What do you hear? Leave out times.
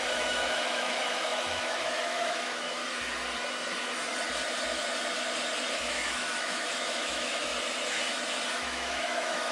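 Handheld hair dryer blowing on wet hair: a loud, steady rush of air over a motor whine, its level shifting slightly as the dryer is moved around the head.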